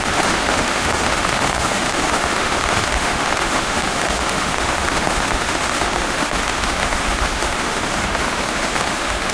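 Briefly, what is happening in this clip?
Steady rain falling on a tent, heard from inside: an even hiss of rain with scattered individual drops tapping on the fabric.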